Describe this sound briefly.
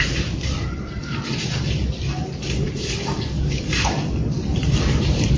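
Cats licking creamy treat paste from a squeeze tube: quick, irregular wet smacks and clicks of tongues.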